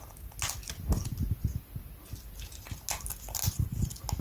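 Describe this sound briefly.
African grey parrot cracking sunflower seeds and other seed mix with its beak: irregular sharp cracks and crunches.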